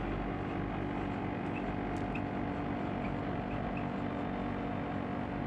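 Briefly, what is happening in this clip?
A steady background hum, like a machine or fan.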